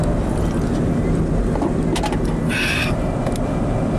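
Steady engine and road noise heard from inside a moving car, a continuous low rumble. A brief higher-pitched sound comes in about three seconds in.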